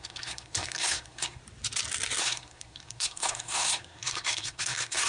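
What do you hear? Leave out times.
Thin metallic transfer foil sheet crinkling as it is pressed onto a glued paper page and peeled back up, in short irregular rustles with gaps between them.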